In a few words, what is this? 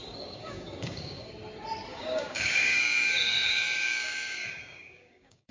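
scoreboard buzzer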